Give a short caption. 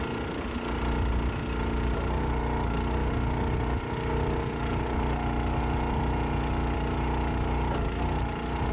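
Countyline 25-ton gas log splitter's small engine running steadily while the hydraulic ram drives logs onto the wedge, with the wood cracking as it splits.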